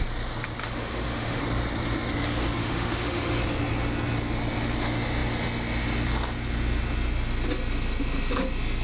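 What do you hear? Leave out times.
Air-conditioning condensing unit running steadily after a restart, its compressor and condenser fan giving an even low hum; the fault was a contactor that was not making contact.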